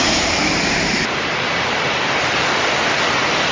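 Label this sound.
jet airliner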